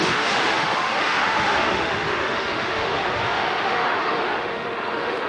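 Boeing 737's CFM56 jet engines running at high power in reverse thrust during the landing rollout: a loud, steady roar with a faint tone that sinks slowly. It cuts off abruptly near the end.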